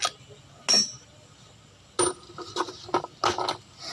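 Sharp metallic clinks of steel track-roller parts being handled while the roller is taken apart, each with a brief ring: a loud one about a second in, two more a little after two and three and a half seconds in, with lighter taps between.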